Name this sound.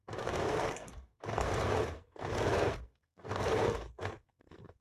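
sewing machine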